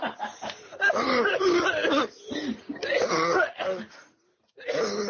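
People laughing hard and coughing, heard over a group webcam call. There is a short break a little before the end.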